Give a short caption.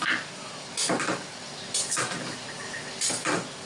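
Kitchen knife cutting chunks off a peeled cassava root held in the hand, the pieces dropping onto a plastic plate.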